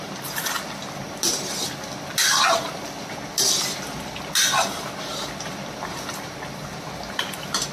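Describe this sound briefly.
Long-handled metal spoon scraping and knocking against a metal karahi wok while the thick mutton gravy is stirred and simmers on a gas burner.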